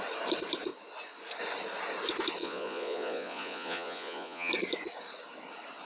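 Computer mouse button clicked in three quick runs of three or four sharp clicks, about two seconds apart, over a faint steady hiss.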